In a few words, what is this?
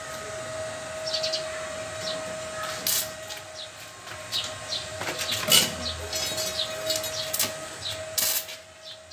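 welding arc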